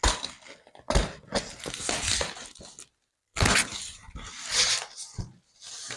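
A large cardboard shipping box being cut and torn open: packing tape tearing, cardboard flaps crinkling and scraping, with a few sharp knocks. The loudest knocks come about a second in and about three and a half seconds in.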